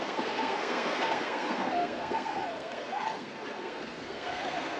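Sea water rushing and washing along the shore, a steady noise, with a faint wavering tone coming and going over it.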